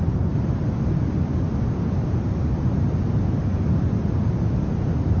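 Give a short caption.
Steady pink noise: an even, unchanging rush, heaviest in the low end, with no breaks or events.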